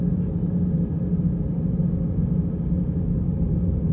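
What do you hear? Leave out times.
Airbus A319 jet engines running at taxi power, heard from inside the cabin.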